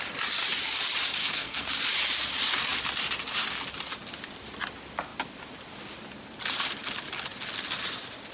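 Aluminium highlighting foil rustling and crinkling as it is handled against the hair, in two spells with a couple of light clicks between.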